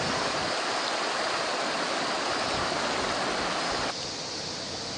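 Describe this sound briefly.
Shallow, rocky river rushing and rippling over stones: a steady wash of flowing water.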